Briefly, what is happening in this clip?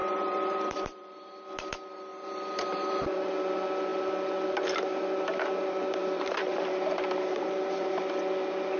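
Woodworking power tools running in a series of short clips: a steady motor whine that switches abruptly between clips.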